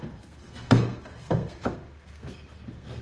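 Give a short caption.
Rubber snowmobile drive belt scraping and rubbing as it is worked off the clutch sheaves by hand.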